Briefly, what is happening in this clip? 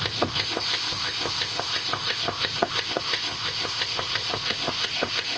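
Whirlpool direct-drive top-load washer running with a loud, rhythmic, pulsing mechanical noise from its drive underneath. The owner suspects the agitating gear in the transmission; the drive block has already been replaced.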